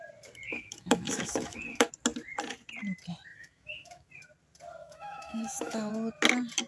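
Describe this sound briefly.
Small birds chirping in short repeated calls throughout.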